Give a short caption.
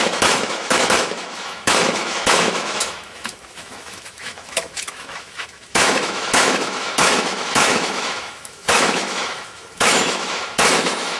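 Pistol shots fired through a practical-shooting course of fire. The sharp reports each have a short echo and come mostly in quick pairs or threes.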